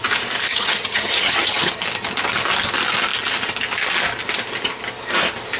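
Clear plastic bag crinkling and rustling in the hands as a hard drive is unwrapped: a dense run of small crackles with a few louder bursts.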